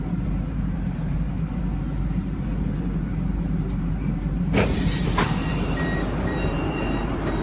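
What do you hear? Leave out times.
Siemens Inspiro metro train standing with a steady hum.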